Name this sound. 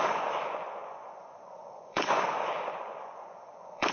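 pistol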